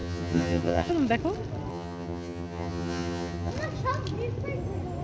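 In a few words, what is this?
children's voices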